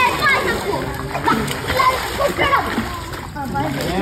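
Water splashing as children swim and kick in a pool, with children's voices calling out several times over it.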